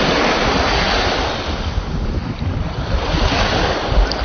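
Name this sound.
ocean waves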